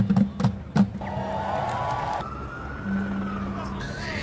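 A few regular drumbeats, then a siren wailing with a slow rise and fall in pitch over the crowd.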